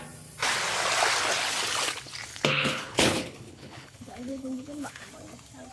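Water being poured out of a large iron wok, a steady rush lasting about a second and a half, followed by a few clanks of metal cookware against the wok.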